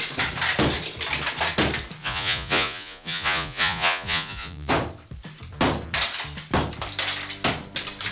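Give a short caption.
Demolition work: a rapid, irregular run of blows and breaking, crashing material.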